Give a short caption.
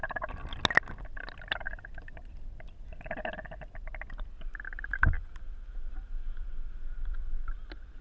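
Muffled water gurgling, bubbling and sloshing heard from underwater as a snorkeler swims.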